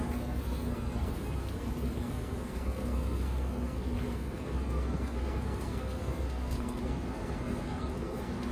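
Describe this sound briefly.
Railway station platform noise.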